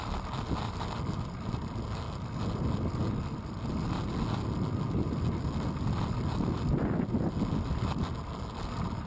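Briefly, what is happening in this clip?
Wind buffeting the microphone of a handlebar-mounted GoPro on a moving bicycle, with low rumble from the ride over the pavement.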